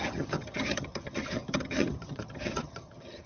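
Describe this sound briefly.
Hands threading a water supply line's fitting onto an RV ice maker's plastic water inlet valve, with scattered light clicks and rubbing against the surrounding wires and hoses.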